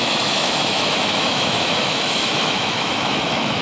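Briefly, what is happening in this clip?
Läubli Elfenzauber conic firework fountain burning with a steady, loud rushing hiss as it jets sparks upward.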